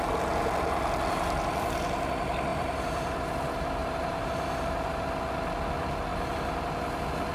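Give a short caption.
A small electric sampling pump runs steadily, pushing water through an in-line filter to fill a sample bottle.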